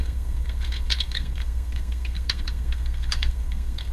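Computer keyboard being typed on: a faint, irregular string of light key clicks.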